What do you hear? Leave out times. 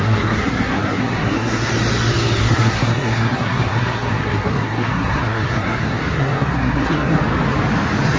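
Steady road traffic on a busy city avenue: car engines and tyre noise.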